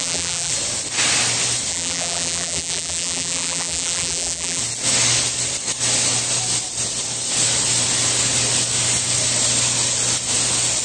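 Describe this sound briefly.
Stick-welding arc from an E6011 electrode run hot, about 120–130 amps, crackling and sputtering as it burns a hole through a steel bracket, with a steady low hum underneath.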